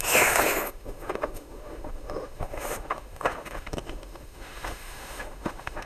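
Close-miked eating: a loud mouthful of rice and fried noodles taken by hand about half a second in, then chewing with many small wet mouth clicks and crunches.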